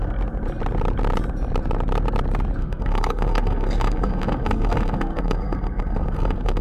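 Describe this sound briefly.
Steady wind rumble and buffeting on a bicycle-mounted camera's microphone while riding, mixed with tyre and rattle noise.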